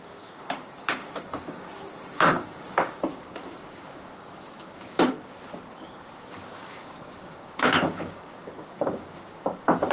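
Plastic water-barrier sheet being pulled off a van's sliding-door frame and handled, crinkling and snapping in irregular sharp crackles, the loudest about two and a half seconds in and again near eight seconds in.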